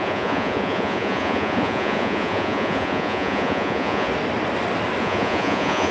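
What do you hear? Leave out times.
Train rolling on rails, its wheels clattering.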